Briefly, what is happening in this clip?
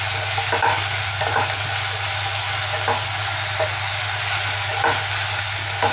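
Chopped onion and ginger-garlic paste sizzling as they are sautéed in hot oil, stirred with a wooden spatula.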